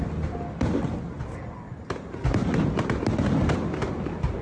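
Aerial fireworks shells bursting: a sharp bang about half a second in, a quick run of bangs and crackles in the middle, and another sharp bang near the end, with a low rumble between them.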